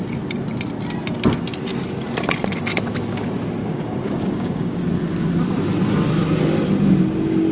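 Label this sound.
background noise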